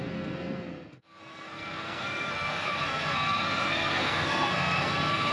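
New Holland T6.180 Methane Power tractor's 6.7-litre spark-ignition gas engine running hard under load, pulling a cultivator, with a steady high whine over the engine note. The sound drops out briefly about a second in and then fades back up.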